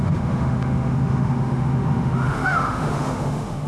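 A steady low mechanical hum, with a short bird call about two and a half seconds in.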